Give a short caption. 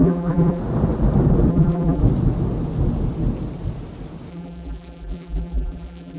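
Thunder rumbling over rain.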